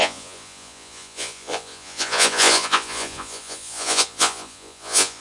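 Betamax cassette being pushed into the loading tray of a Sony SL-HF500 Betamax VCR: a quick run of sharp plastic and metal clicks and clacks from the cassette and the loading mechanism, mostly in the second half.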